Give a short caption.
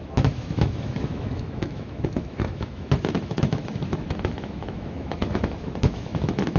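Fireworks display.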